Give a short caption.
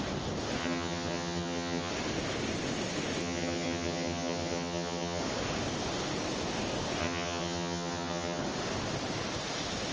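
Ocean surf breaking and washing on the shore: a loud, steady rush of wave noise that swells and eases slightly.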